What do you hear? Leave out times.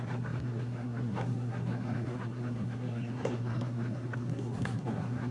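Fountain pen nib writing upside down (reverse writing) on paper: faint, intermittent scratching of the strokes, with a few light ticks, over a steady low hum.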